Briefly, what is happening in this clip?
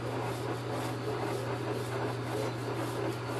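Metal lathe spinning a crankshaft while an abrasive strip of sandpaper is pulled around a journal to polish it: a steady rubbing rasp over the lathe motor's hum.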